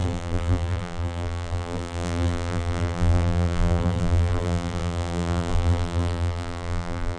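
Strong gusty wind buffeting the microphone in a deep, uneven rumble, over the wash of choppy storm waves.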